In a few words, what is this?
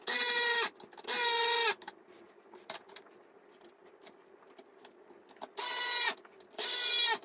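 electric screwdriver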